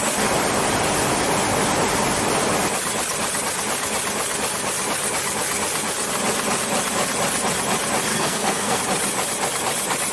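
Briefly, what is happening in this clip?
High-speed horizontal paper cup forming machine and its cup packing machinery running, a steady, dense mechanical din. The mix shifts abruptly several times.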